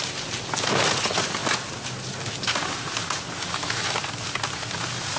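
Scattered rustling and clicking of a camouflage pop-up hunting ground blind being unfolded and pulled open, its fabric and frame handled by hand; the loudest rustle comes about a second in.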